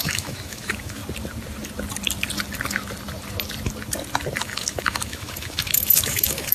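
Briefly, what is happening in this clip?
Miniature schnauzers chewing and crunching live black soldier fly prepupae, a scatter of short sharp crunches and clicks.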